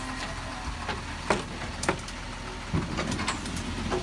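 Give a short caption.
Side-loading garbage truck's diesel engine running while its hydraulic lifting arm works, with repeated sharp clunks of wheelie bins being knocked and set back down.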